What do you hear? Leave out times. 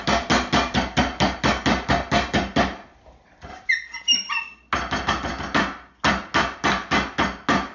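Wooden rolling pin pounding a butterflied chicken breast flat through plastic wrap on a plastic cutting board.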